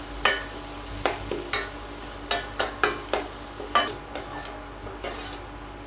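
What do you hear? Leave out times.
Garlic, tomato and onion frying in oil in a stainless steel kadai, with a steady sizzle.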